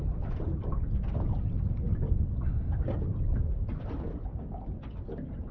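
Choppy sea water slapping and lapping irregularly against the side of a small aluminium boat, over a steady low rumble of strong wind on the microphone.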